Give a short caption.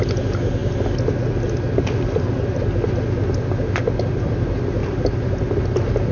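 Small aquarium pump running: a steady low hum with soft, irregular bubbling of water.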